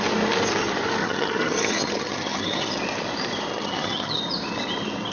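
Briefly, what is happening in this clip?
Small electric RC crawler running slowly over sandstone, its motor and gears whining faintly while the tyres grip and crawl.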